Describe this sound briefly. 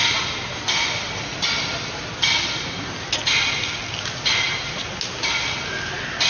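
Forest ambience.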